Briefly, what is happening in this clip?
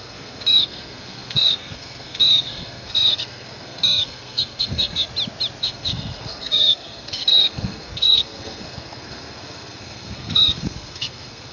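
Scaly-breasted munia (Lonchura punctulata) calling.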